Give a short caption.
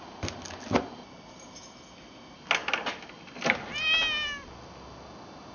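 Metal clicks and rattles from a padlock and latch on a wooden, chicken-wire cage door.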